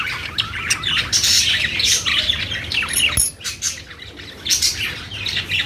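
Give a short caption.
A group of caged budgerigars chirping and chattering continuously.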